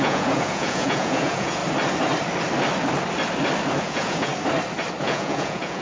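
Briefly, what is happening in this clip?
E351-series limited express passing close at high speed.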